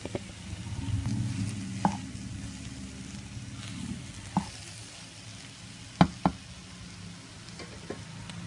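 A spoon stirs crumbled, cooked chana dal into a frying tomato masala in a pan, with a low sizzle and scraping. Several sharp knocks of the spoon against the pan stand out, the loudest two in quick succession past the middle.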